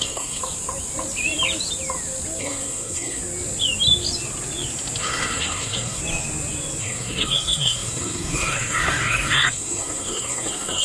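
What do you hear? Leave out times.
Several forest birds chirping and calling with short rising and falling notes, over a steady high-pitched drone.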